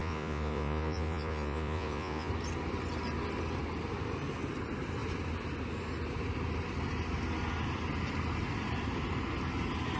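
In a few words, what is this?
bulldozer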